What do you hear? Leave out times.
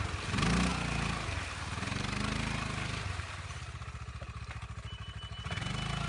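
Quad bike (ATV) engine working through deep mud and water, the drone building steadily.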